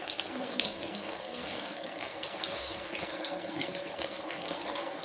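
Bread-crumbed chicken noodle cheese squares sizzling in hot oil in a kadhai: a steady, fairly quiet hiss with many small crackling pops, and a brief louder burst of sizzle about three seconds in.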